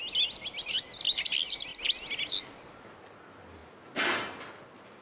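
Birdsong, a rapid run of chirps and whistles that fades out about two and a half seconds in. Then a single sharp knock about three and a half seconds in, with a fainter one near the end.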